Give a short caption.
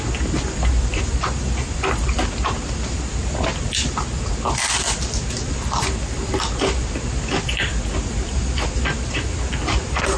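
Close-up chewing of a crisp pizza crust: scattered soft crunches and small wet mouth clicks.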